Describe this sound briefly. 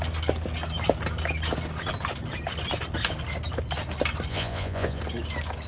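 A pair of carriage horses walking on a packed dirt trail, their hooves clip-clopping in an uneven run of sharp knocks.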